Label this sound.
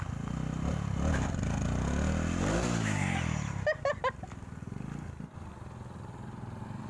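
motorcycle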